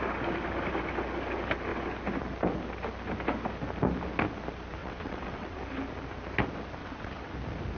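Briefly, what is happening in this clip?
Early open touring car running on a dirt track.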